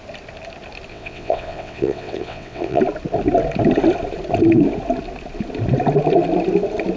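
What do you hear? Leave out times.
Underwater ambience picked up by a camera held below the surface: faint water sounds with a steady hum and scattered sharp clicks and knocks.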